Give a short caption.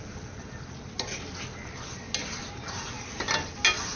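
Green keema (minced meat) sizzling in a pan as a spoon stirs it, with a handful of sharp knocks and scrapes of the spoon against the pan.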